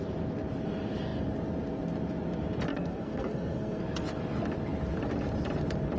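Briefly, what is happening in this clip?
Inside a car driving slowly over slush and packed snow: steady engine and tyre noise with scattered short knocks and clicks.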